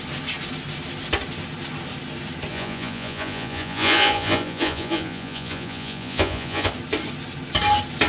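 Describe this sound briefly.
Chicken wings sizzling steadily in a frying pan.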